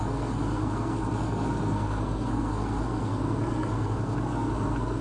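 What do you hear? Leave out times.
Husqvarna Rider R214 TC ride-on mower's 586 cc two-cylinder Loncin engine running steadily under load while its front three-blade deck mulches slightly tall grass.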